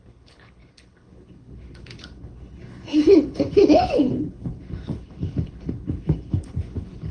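A young child's brief laughing babble about three seconds in, the voice sliding up and down in pitch. After it, soft regular thumps come at about three a second.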